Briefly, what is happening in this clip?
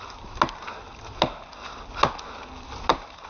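Axe chopping into the trunk of a dead, barkless standing tree to fell it.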